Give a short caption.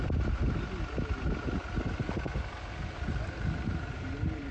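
Vehicles running on a road, mixed with uneven gusts of wind buffeting the microphone. A faint steady high whine runs underneath.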